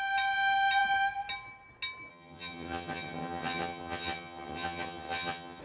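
Train horn sounding one steady note for about two seconds, then a passing train's wheels clattering rhythmically over the rails, with tinkling chime effects over the top.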